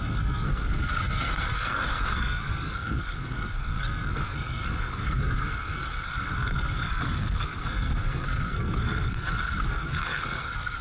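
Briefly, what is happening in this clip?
Whitewater kayak running river rapids: rushing, churning water and paddle-stroke splashes against the hull, with wind rumbling on the microphone.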